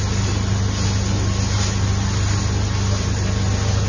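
Chicken pieces and sliced onions sizzling on a large flat griddle as a metal spatula stirs them, over a steady low hum.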